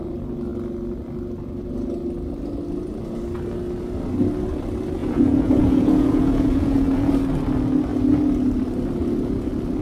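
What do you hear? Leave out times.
Minimax 1100R ultralight's Hummel aircraft engine and propeller running on a break-in run.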